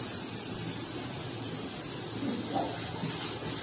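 Steady hissing sizzle of julienned cabbage, capsicum, carrot and onion stir-frying in oil in a pan.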